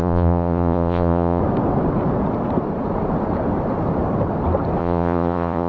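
Steady low rumbling rush of sea water moving around the camera at the surface, with wind buffeting the microphone and a few faint clicks.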